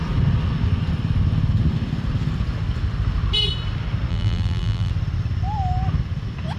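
Steady low outdoor rumble. About three and a half seconds in there is a brief, sharp high toot, and near the end a high, wavering squeal lasting about half a second.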